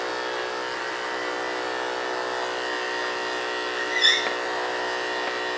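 Heavy commercial-grade electric dog clippers running with a steady hum as they buzz a Chinese Crested puppy's coat short. There is a short high squeak about four seconds in.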